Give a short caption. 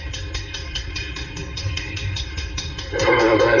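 Air horn of a 1940-built diesel locomotive, a chord of several notes, sounding two long blasts for a grade crossing.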